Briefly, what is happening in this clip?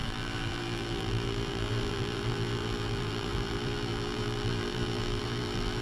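AJS Tempest Scrambler's single-cylinder engine running under way at a steady cruise, its ignition timing set advanced, too far by the rider's own reckoning.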